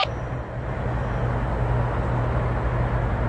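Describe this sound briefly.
Railroad radio traffic.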